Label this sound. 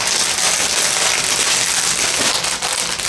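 packaging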